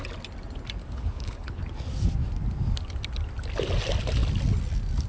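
Hooked pike thrashing and splashing at the water surface close to the bank, with the biggest splash about three and a half seconds in, over a steady low rumble.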